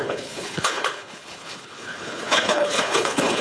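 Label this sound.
drill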